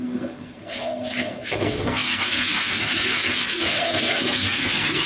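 A blackboard eraser rubbed back and forth across the chalkboard in quick, even strokes, about four to five a second, wiping off chalk writing. The rubbing starts about one and a half seconds in.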